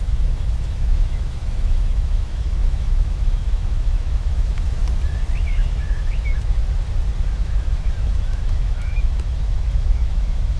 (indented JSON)
{
  "title": "Berlin, Buch, Mittelbruch / Torfstich - wetland, nature reserve",
  "date": "2020-06-19 14:00:00",
  "description": "14:00 Berlin, Buch, Mittelbruch / Torfstich 1",
  "latitude": "52.65",
  "longitude": "13.50",
  "altitude": "55",
  "timezone": "Europe/Berlin"
}